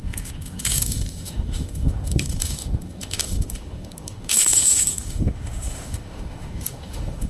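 Wind buffeting the microphone as a steady low rumble, with brief sharp noises about half a second in and again around four and a half seconds in.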